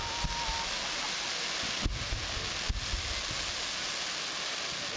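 Fireworks display: ground spark fountains hissing and crackling steadily, with several sharp bangs, the loudest about two seconds in.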